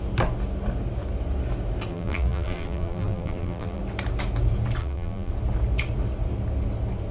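Close-miked chewing of crispy fried chicken: scattered crackles of the crust and wet mouth sounds, over a low steady hum.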